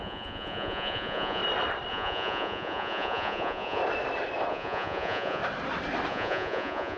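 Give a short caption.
Twin General Electric J79 turbojets of an F-4EJ Kai Phantom running at high power as the jet passes and climbs away.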